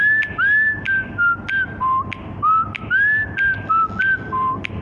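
A string of short whistled notes that step between a few pitches, some sliding up into a held tone, with sharp clicks between them.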